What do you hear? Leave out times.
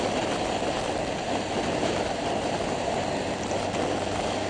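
Wind rushing over the microphone of a camera on a moving motorbike, with the bike's engine running steadily underneath.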